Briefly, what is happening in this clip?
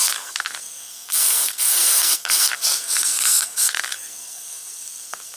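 Aerosol spray can misting guide coat over sanded body filler. It hisses in bursts.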